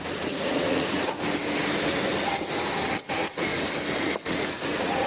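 Copper tube cutting and end forming machine running, its chipless cutter unit working: a steady, dense mechanical whirring and hiss, broken by a few brief dips in the second half.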